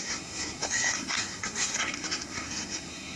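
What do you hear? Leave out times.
Plastic CD jewel case being handled, with a disc in it: a string of sharp plastic clicks and light rustling.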